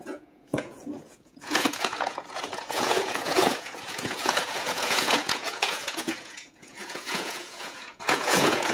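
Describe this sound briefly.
Clear plastic bag and packing paper crinkling and rustling, with scrapes and knocks of cardboard box flaps, as a parcel is unpacked by hand.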